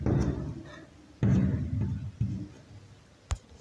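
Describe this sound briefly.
Chalk on a blackboard.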